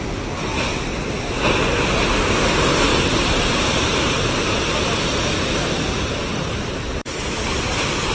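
Large ocean waves breaking and washing ashore in heavy surf, a continuous rush of water that grows louder about one and a half seconds in. The sound cuts out for an instant about seven seconds in.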